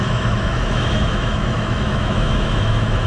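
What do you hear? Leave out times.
Heavy wind rush over the microphone of a Yamaha MT-09 ridden at speed on a race track, with its three-cylinder engine running underneath. The sound is steady throughout, with the engine's low note rising slightly at a few points.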